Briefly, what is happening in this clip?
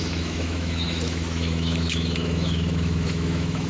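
A steady low motor hum with several fixed pitches, like a distant engine, under faint bird chirps.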